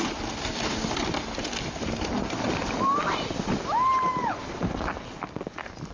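Steady outdoor rumble and hiss with scattered knocks, and two high, drawn-out shouts from children about three and four seconds in.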